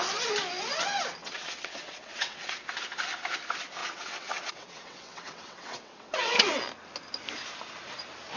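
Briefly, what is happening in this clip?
A tent zipper is pulled and the canvas flaps rustle as the rooftop tent is opened. A few short wavering whine-like sounds come over it.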